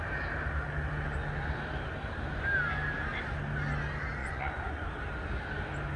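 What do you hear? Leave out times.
Distant low rumble of a Boeing 787-9 jet airliner climbing overhead, with small birds chirping throughout.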